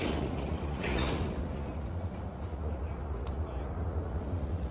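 Steady low engine rumble, with two short noisy bursts about half a second and a second in, the second mixed with a brief muffled voice.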